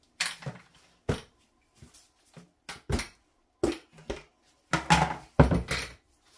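A plastic pail being handled on a countertop and its snap-on lid pried off and set down: a series of sharp plastic knocks and clicks, loudest about five seconds in.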